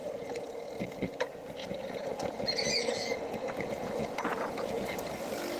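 A motor vehicle running steadily as it travels along a street: a continuous drone over rumbling road noise, with a brief hiss about halfway through.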